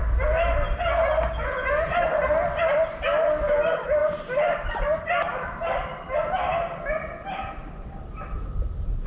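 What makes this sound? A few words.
hound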